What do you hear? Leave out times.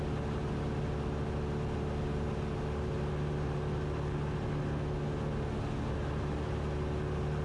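Cessna 172's piston engine and propeller droning steadily in level flight, holding an even pitch and loudness throughout.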